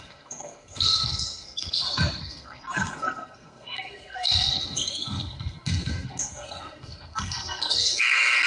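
Basketball dribbled on a hardwood gym floor, with short high sneaker squeaks. About eight seconds in, a loud, steady gym scoreboard buzzer sounds and holds for over a second.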